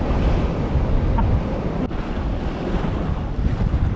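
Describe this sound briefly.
Ocean surf washing and splashing over a rocky shore, a steady rushing wash, with wind buffeting the microphone.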